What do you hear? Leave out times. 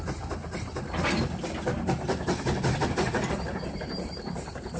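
25 hp Russell steam traction engine working under load on a tractor-pull sled, its exhaust beating in a quick, steady chuff.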